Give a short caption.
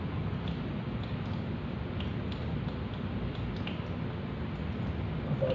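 Tap water running steadily and splashing into a sink.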